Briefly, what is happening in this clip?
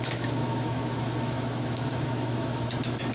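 Small glass jar of minced garlic being opened and a utensil clinking and scraping in it and against a plastic mixing bowl as the garlic is spooned out.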